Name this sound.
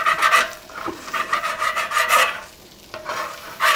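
spatula scraping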